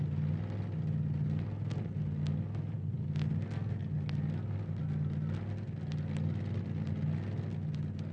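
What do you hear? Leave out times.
Film projector running: a steady motor hum with an even, regular low pulse and faint crackle, unchanged throughout.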